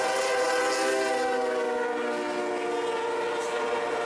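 Norfolk Southern freight locomotive's air horn sounding one long, loud chord, its pitch dropping slightly about one and a half seconds in as the lead GE ES44DC passes close by. Freight cars are rolling past beneath the horn.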